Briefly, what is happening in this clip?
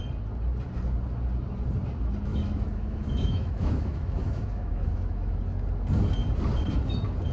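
Interior sound of a Scania N230UD double-decker bus under way, heard from inside the cabin.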